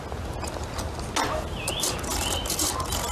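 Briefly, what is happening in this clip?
Scattered clicks and knocks from an old desk telephone being handled and dialled for a new call.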